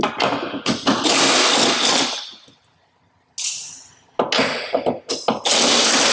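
3/8-inch impact wrench with a 13 mm socket hammering, loosening the nuts that hold the hood to its hinge. One run of about two and a half seconds, a short burst near the middle, then another run of nearly three seconds.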